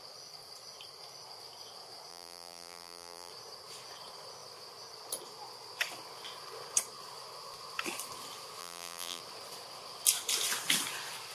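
Forest ambience: insects drone steadily at a high pitch, and from about halfway in come a few sharp clicks, with a quick cluster of louder ones near the end.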